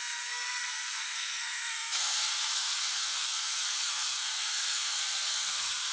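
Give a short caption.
Small high-speed rotary tool running with a steady whine and hiss as its spinning disc scrubs rust from the threads of a steel shaft.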